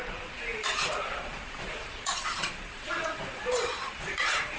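Small hard parts being handled, clinking and knocking, with four sharp clicks spaced irregularly over a light rustle. These are typical sounds of flat-pack furniture hardware and panels being handled.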